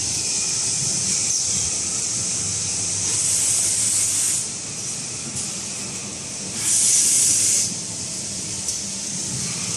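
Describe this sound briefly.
Automatic kitchen towel wrapping machine and factory machinery running: a steady high hiss over a low hum.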